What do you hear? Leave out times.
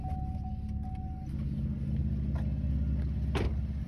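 2010 Chevrolet Camaro LT's 3.6-litre V6 idling steadily.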